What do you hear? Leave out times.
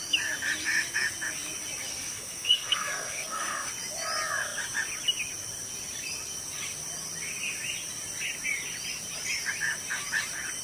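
Wild birds chirping and calling in a rural morning chorus, some in quick runs of repeated notes, over a steady high-pitched hum.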